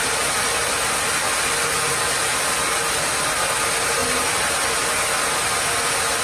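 Sawmill headrig machinery running steadily, the band saw and its motors giving an even hiss over a faint hum.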